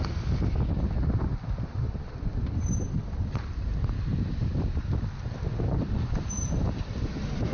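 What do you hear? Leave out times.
Wind buffeting the microphone of a camera at a moving car's side window, with the rumble of the car on a rough dirt road.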